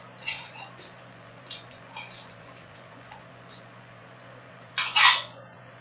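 Plastic card sleeves and rigid top loaders rustling and clicking as trading cards are slid in and handled: a series of short scrapes, with a longer, louder rustle about five seconds in.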